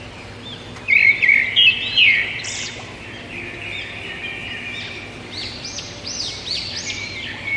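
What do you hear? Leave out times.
Small songbirds chirping.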